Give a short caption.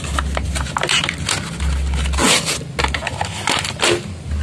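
Hands handling motorcycle clutch parts: irregular clicks, clinks and rustling scrapes.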